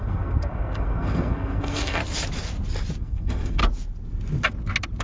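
Clicks, knocks and rustles of hands working a Toyota Celica's open door and interior controls while the car is pushed by hand, over a steady low rumble.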